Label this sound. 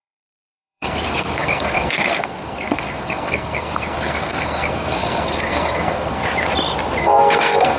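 train horn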